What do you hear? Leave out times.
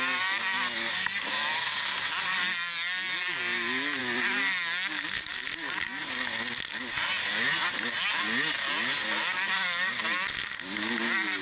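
Vintage motocross motorcycle engine racing on a dirt track, heard from the rider's own helmet, its pitch climbing and dropping over and over as the throttle is opened and closed and the gears change, with other bikes nearby.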